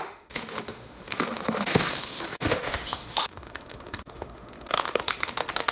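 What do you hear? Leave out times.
Kitchen handling sounds: knocks of a drawer and containers, and plastic rice-cake packaging crinkling and being cut open.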